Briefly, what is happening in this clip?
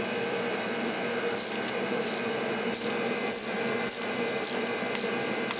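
Hand wrench ratcheting on a fitting on top of a truck transmission.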